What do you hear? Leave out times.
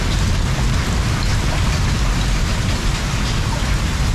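Steady rain falling on the ground and pavement.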